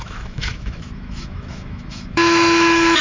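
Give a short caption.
A few light clicks.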